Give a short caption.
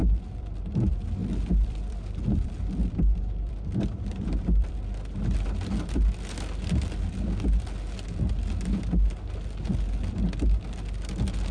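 Heavy squall rain hissing steadily.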